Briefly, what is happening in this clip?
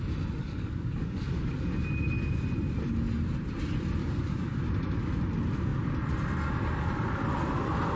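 A long train of covered hopper wagons rolling slowly past, a steady rumble of wheels on rail with scattered knocks from the wheels crossing rail joints.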